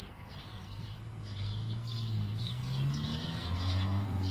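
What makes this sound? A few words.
birds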